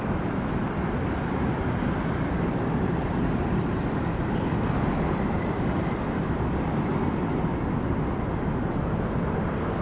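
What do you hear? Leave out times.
A 228 m cargo ship's hull sliding down the launching ways into the water, making a steady, even rumble with no pauses.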